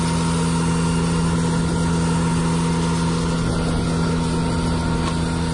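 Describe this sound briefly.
Ranger MN-F2000 diesel vacuum street sweeper running while it sweeps, its engine and suction fan giving a steady, unchanging hum with a strong low tone over a hiss of noise.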